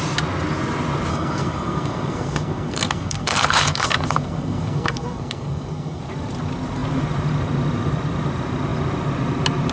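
Steady low hum of a car's engine and tyres heard from inside the cabin while driving slowly. A burst of sharp rattling clicks comes about two and a half to three and a half seconds in, and a few single clicks follow near the end.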